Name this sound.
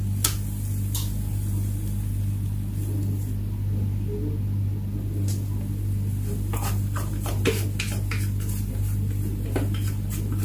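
kitchen utensils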